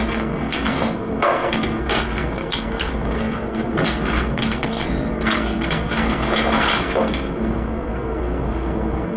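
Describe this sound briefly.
Wooden-handled hammers knocking and clattering against one another and the concrete floor as they are gathered and set down in a row.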